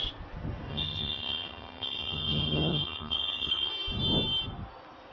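A high-pitched motorcycle horn sounding in four blasts, each longer than the last, over street traffic noise.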